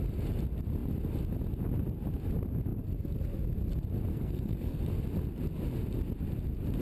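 Wind buffeting the microphone of a camera carried by a skier going downhill: a loud, steady low rumble.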